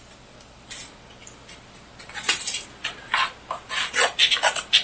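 Scissors cutting open a cardboard book mailer: a few scattered snips at first, then a quicker run of cuts with the package rustling from a little past two seconds in.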